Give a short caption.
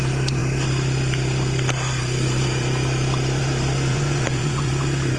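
ATV engine running steadily under way on a dirt trail, heard close up from the rider's seat: a loud, even drone that holds nearly the same pitch throughout.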